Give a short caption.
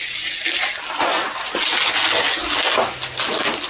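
Clear protective plastic film being peeled off a plastic bonnet deflector: faint crinkling and rustling that comes and goes in spells.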